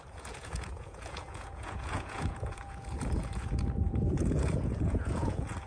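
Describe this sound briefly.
Potting soil pouring from a plastic bag into a concrete urn planter, the bag crinkling and rustling as it is shaken, in several uneven surges.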